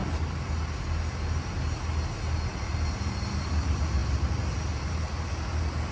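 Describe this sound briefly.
Diesel engine of a Peterbilt 548 truck idling steadily.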